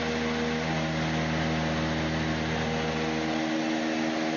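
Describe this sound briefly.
Robatel DC160CC explosion-proof decanter centrifuge, belt-driven by a 10 hp electric motor, running steadily at speed with a water feed: a steady hum of several pitched tones that slowly swell and fade in turn, over an even hiss.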